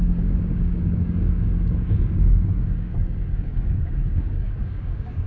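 Car driving: a steady low rumble of road and engine noise, easing off slightly toward the end.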